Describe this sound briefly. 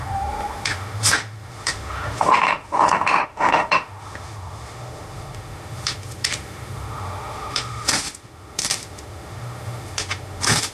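A knife scraping and shaving dry wood into kindling, with many short sharp scrapes and clicks of wood being handled.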